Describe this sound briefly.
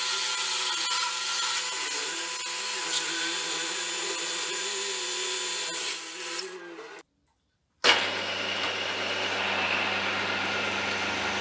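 Benchtop milling machine running.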